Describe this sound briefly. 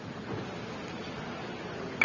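Ceramic bowls and utensils clinking and scraping as falooda is served at a buffet counter.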